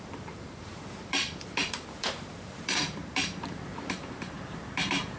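Sharp plastic clicks and taps, about eight in all and unevenly spaced, from a USB cable and a small programmer being unplugged, handled and set down on the bench mat.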